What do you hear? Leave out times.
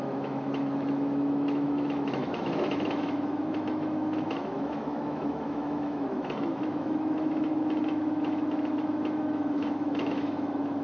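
Bus engine and drivetrain running at road speed, heard from inside the passenger cabin.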